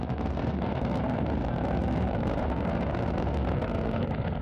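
Rocket engine firing, a loud steady noise heavy in the low end that begins to fade near the end.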